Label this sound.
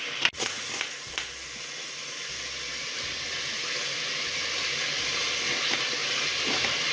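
knife chopping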